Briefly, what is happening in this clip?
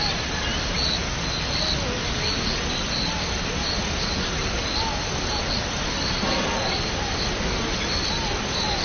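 Field insects.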